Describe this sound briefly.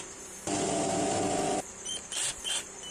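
Power tools working a wooden axe handle in separate bursts, each starting and stopping abruptly. Among them is an electric drill press boring through the wooden handle scales, its motor holding a steady tone. Between the longer runs come several short spurts.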